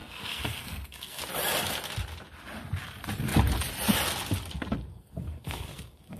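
A pig feeding, with wet chewing and crunching of tomatoes and feed, plus irregular rustling and a few louder thumps about halfway through.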